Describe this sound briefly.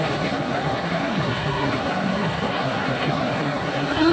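Heavy tow truck engine idling steadily.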